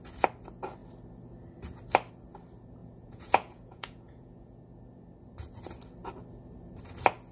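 Small kitchen knife slicing through a peeled cucumber and knocking on a wooden cutting board: irregular sharp knocks, a few seconds apart at times.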